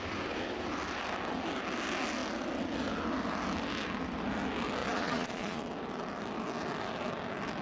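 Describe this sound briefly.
Eurofighter Typhoon's twin EJ200 turbofans with afterburners lit, as the fighter climbs away and passes overhead.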